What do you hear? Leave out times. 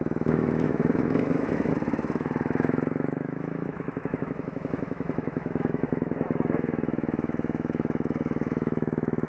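Dirt bike engine running at an even, low pace as the bike picks its way up a rocky trail.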